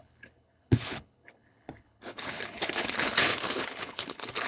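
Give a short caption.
Packaging around a bakery cookie being crinkled and torn open by hand, in rustling bursts.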